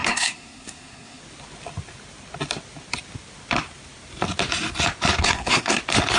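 Clear plastic packaging crinkling and crackling as fingers squeeze a foam squishy toy through the bag: a short rustle at the start, a few single crackles in the middle, then dense crinkling in the last two seconds.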